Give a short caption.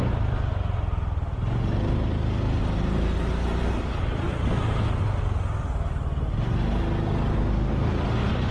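Honda Super Cub C125's single-cylinder four-stroke engine and exhaust while riding.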